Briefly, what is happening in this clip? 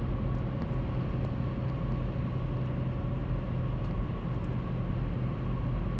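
Steady engine and road noise of a vehicle cruising along an open road: a constant low rumble with an even hum over it.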